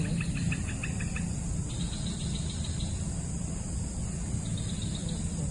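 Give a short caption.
Insects calling.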